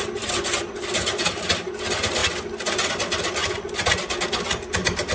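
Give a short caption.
Wood lathe running with a steady motor hum while a hand-held turning chisel cuts a spinning bamboo workpiece, making a rapid, rough scraping chatter that swells and eases as the cut moves along.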